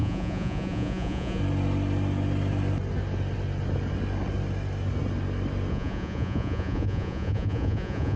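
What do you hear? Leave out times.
Side-by-side utility vehicle's engine running at a steady pace while driving along a gravel track, heard from the seat, with a steady low hum and road noise beneath it.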